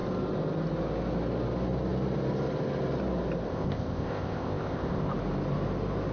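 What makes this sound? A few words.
car interior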